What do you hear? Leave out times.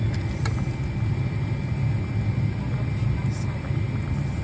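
A steady low rumble, with a few faint light clicks of a wooden spoon against the steel pot as stew is stirred.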